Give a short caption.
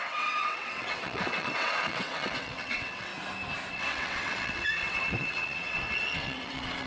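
Grain hopper wagons of a freight train rolling past at close range.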